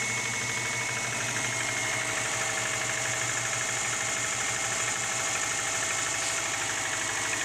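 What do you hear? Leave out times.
A few short beeps.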